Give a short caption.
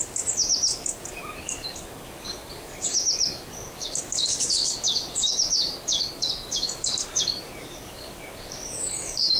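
Several small songbirds chirping and singing.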